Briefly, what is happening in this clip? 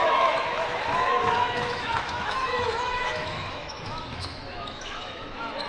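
Live gym sound of a basketball game: a basketball bouncing on a hardwood court, with untranscribed voices of players and spectators, all echoing in a large hall.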